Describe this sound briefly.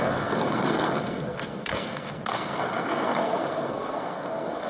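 Skateboard wheels rolling over rough concrete, broken by several sharp clacks of the board popping and landing.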